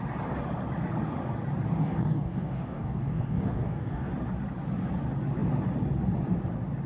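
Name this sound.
freight train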